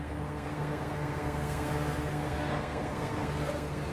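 Steady mechanical drone with a constant low hum that does not change, typical of the cooling or ventilation machinery of an indoor snow hall.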